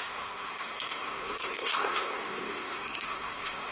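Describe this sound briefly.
Small scissors snipping small cuts into adhesive vinyl design foil: a few scattered sharp clicks.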